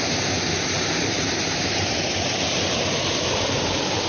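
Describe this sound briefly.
Small mountain waterfall splashing steadily into a shallow pool, a constant even rush of water.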